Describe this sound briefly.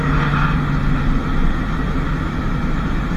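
Historic Basel tram running.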